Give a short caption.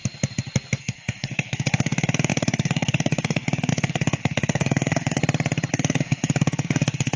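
Motorcycle engine running and pulling away under load with a coffee pulping machine mounted on it.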